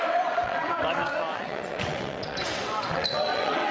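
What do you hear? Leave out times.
Indoor volleyball being played in a gymnasium: sharp smacks of the ball being passed, set and hit, sneakers squeaking in short bursts on the hardwood floor, and players and spectators calling out, all echoing in the hall.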